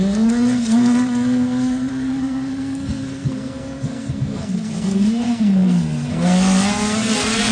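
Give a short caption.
Rally car engines working hard on a dirt stage, revs climbing and dropping again and again through the corners and gear changes.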